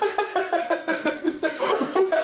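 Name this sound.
laughter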